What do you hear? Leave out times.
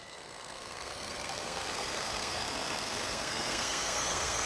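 Jet engine spooling up: a turbine whine rising steadily in pitch over a growing hiss and low rumble.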